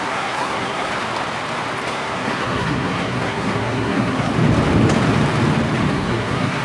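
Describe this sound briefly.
Steady heavy rain falling on a roof, with water running and dripping off the eaves.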